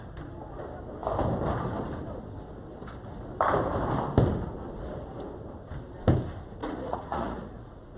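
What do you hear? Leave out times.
Bowling alley din: balls rolling down the lanes and pins crashing, in bursts.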